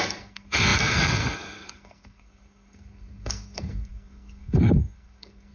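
A long exasperated sigh about half a second in, with a few sharp small clicks from handling the plastic brake-lever parts, and a short low thump, the loudest sound, near the end.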